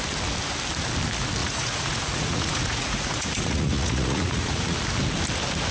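Steady heavy rain hissing over a low rumble, with a few sharp taps of drops striking close by, near the middle and later on.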